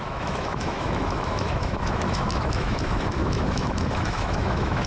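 Heavy wind rumble buffeting a GoPro's microphone, with irregular sharp clicks and rattles throughout.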